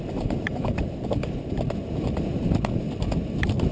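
Horse's hooves clip-clopping on a gravel track, heard from the saddle as quick, sharp strikes several times a second over a loud low rumble.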